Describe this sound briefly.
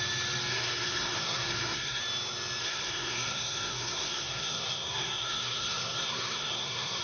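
Festool TS75 track saw ripping through a heart pine board more than two inches thick, its motor and blade running steadily under load, with a vacuum cleaner drawing off the dust through a hose on the saw.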